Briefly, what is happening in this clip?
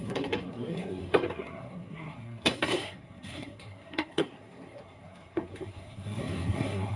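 Ceramic plates and a metal spoon clinking and knocking, a handful of sharp clinks as dishes are moved about by the stove.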